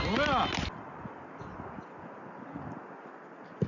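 Several people shouting, with a few sharp knocks among the voices, cut off abruptly about a second in. Then faint, steady outdoor background noise with one dull thump near the end.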